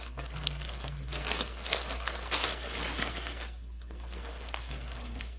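Plastic shipping bag crinkling and rustling as a garment is pulled out of it, loudest about two and a half seconds in, then quieter handling of the bag and fabric for the last couple of seconds.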